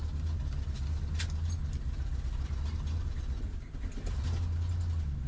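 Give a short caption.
Square-body pickup plow truck's engine heard from inside the cab while driving slowly, a loud low drone that rises and falls unevenly with a few brief dips; the owner says the engine is starving for fuel.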